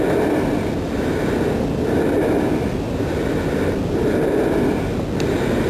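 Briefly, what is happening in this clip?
A hiker breathing hard while carrying the camera, in slow, rhythmic breaths after climbing a steep slope.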